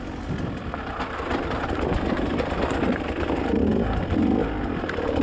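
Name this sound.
dirt bike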